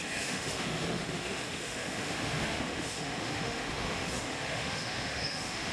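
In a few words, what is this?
steam train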